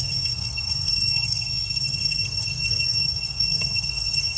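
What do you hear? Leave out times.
Steady, high-pitched drone of cicadas: one unchanging tone with a fainter higher overtone, over a low rumble.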